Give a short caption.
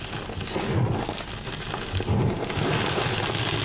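Close-up crunching and chewing of dyed chalk blocks: dense, irregular crackly crunches.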